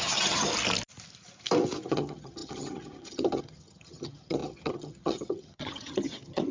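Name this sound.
pouring water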